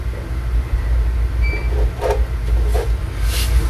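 Steady low hum of a quiet room, with faint small scratches of fine-tip pens drawing on paper and a short hiss near the end.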